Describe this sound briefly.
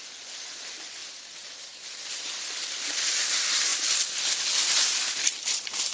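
Mountain bike tyres rolling through dry fallen leaves, a loud rustling crunch that swells as two riders pass close.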